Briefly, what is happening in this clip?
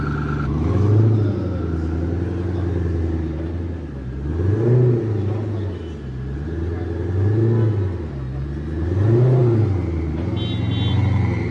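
Koenigsegg Agera's twin-turbo V8, just after starting.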